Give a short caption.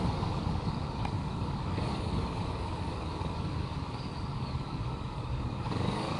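Motorcycle engine running while it is ridden, recorded by an action camera strapped to the rider's chest, with a steady hiss of road and wind noise over it.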